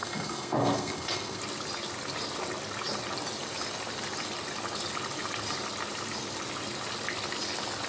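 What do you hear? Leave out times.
Mustard-gravy fish curry with drumsticks simmering in a pan, a steady bubbling and light sizzle.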